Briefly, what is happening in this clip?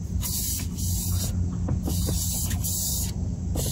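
Foam-tipped swab rubbing back and forth on the plastic slats of a car air vent and the shifter trim.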